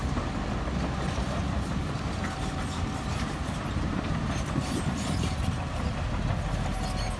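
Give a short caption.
Crawler bulldozer's diesel engine running steadily under load.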